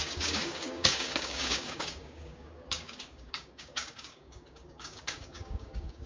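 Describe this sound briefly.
Light clicks, taps and scrapes of hand wiring work: a screwdriver and copper wires being handled at a plastic double wall-socket faceplate.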